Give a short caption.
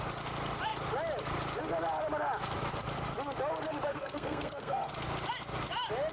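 Hooves of trotting horses clip-clopping on a tarmac road as they pull two-wheeled rekla racing carts, under continuous shouting voices.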